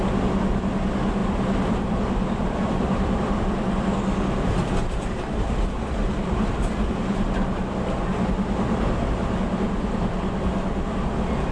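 Steady engine drone and road rumble heard inside a bus cabin at highway speed, the engine note easing briefly about halfway through.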